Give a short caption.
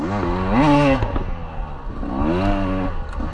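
KTM 150 two-stroke dirt bike engine revving up and falling back again and again as it is ridden.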